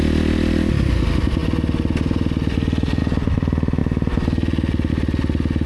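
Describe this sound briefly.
Dirt bike engine running while riding. The engine note falls and climbs again several times as the throttle is rolled off and on through the ride.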